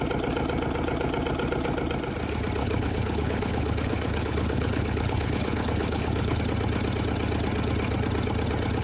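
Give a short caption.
A Carette toy hot air engine running steadily, with a rapid, even clatter from its piston and crank and the whir of string belts and pulleys driving the overhead line shaft.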